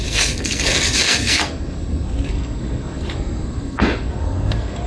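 Buffing pads being changed on a handheld polisher: a rough rasp of a few quick strokes in the first second and a half, typical of a hook-and-loop pad being pulled off, then light handling and one sharp click about four seconds in.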